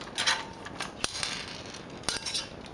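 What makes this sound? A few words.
drill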